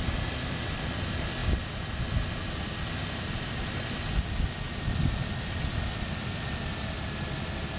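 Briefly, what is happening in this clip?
Ford Explorer's 4.0-litre SOHC V6 running steadily at idle, with a steady high hiss over the engine note.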